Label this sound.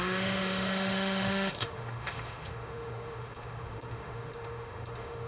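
air suspension valve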